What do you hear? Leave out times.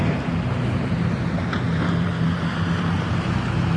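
Fishing boat's engine running with a steady low hum over the wash of water.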